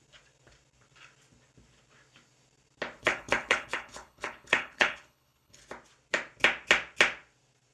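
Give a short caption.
Chef's knife slicing a red bell pepper into strips on a plastic cutting board.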